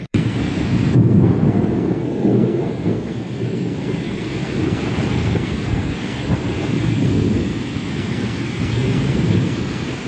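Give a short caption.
Heavy rain in a strong, gusting wind: a steady hiss of downpour under low rumbling surges as the gusts buffet the microphone.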